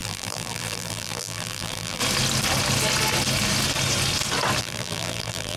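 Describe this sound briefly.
Green chillies, garlic and curry leaves sizzling steadily in hot oil in a steel kadhai while a spatula stirs them.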